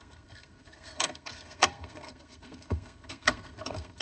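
A handful of faint, sharp clicks and taps as plastic and metal parts of a slide projector are handled and a cover is fitted into its chassis.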